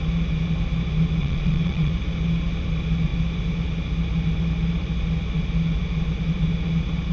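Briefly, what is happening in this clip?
Engine of a small training aircraft in flight, heard inside the cockpit: an unbroken low drone at constant power, with a thin steady high whine over it.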